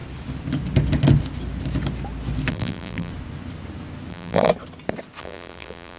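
Stainless steel link bracelets of two dive watches clinking and rattling as the watches are handled, then a louder knock about four and a half seconds in as they are laid down on a cork mat, followed by a few light ticks.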